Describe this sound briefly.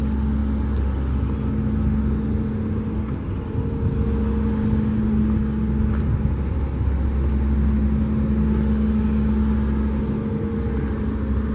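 Diesel engine of a track maintenance-of-way machine idling steadily, a low, even hum that wavers slightly.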